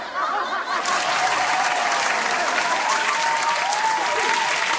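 Laughter, then from about a second in a crowd clapping steadily, with a few voices calling out over it.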